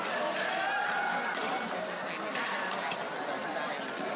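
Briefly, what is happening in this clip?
Badminton rally in a large sports hall.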